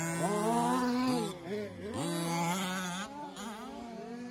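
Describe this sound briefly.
Engines of 1/5-scale 4WD RC racing trucks revving up and down again and again as they race past on a dirt track, several at once.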